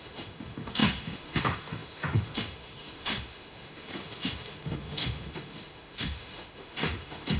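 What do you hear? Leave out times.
Scattered, irregular knocks, clicks and scrapes of stone and gravel.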